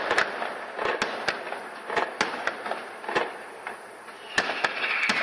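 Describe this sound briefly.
Fireworks display going off continuously: dense crackling with many sharp bangs in quick succession.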